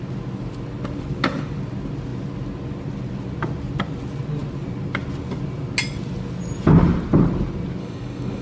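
Metal ice cream scraper working frozen mix on a steel cold plate: a few sharp clicks and taps of metal on the plate, then a louder scraping knock about six and a half seconds in, over a steady low hum.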